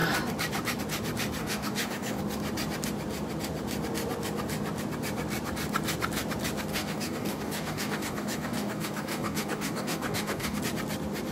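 Block of Parmesan cheese rubbed quickly back and forth over a handheld metal flat grater: a faint, fast, continuous scraping.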